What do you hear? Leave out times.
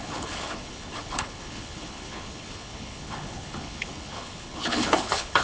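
SATA cables and their plastic connectors being handled and fitted inside a desktop computer's metal case.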